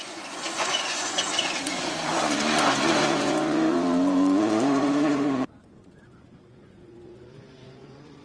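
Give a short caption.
Citroën DS3 rally car driven hard on a loose gravel stage, its engine revving up and dropping back through gear changes over several passes.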